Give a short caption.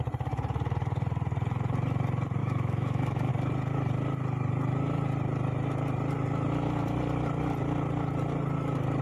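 Yamaha MT-15's single-cylinder engine running at steady low revs as the motorcycle rides slowly over a rough, stony dirt track.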